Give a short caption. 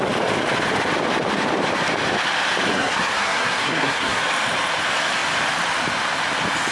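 Diesel multiple unit train running through the station.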